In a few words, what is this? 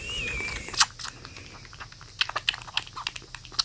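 kitten nursing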